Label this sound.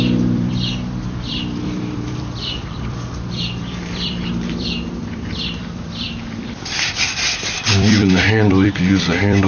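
clay scraping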